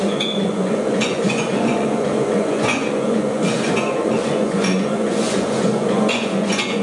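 Dishes and utensils being handled on a kitchen counter: about a dozen irregular, sharp clinks and knocks over a steady low hum.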